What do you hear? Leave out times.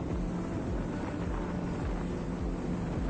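Speedboat engine running steadily with an even hum as the boat travels across the lake, with wind buffeting the microphone.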